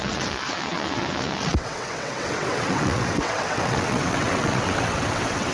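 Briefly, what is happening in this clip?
Small waterfall pouring over rocks into a shallow pool: a steady rushing splash of water, with a few short sharp clicks.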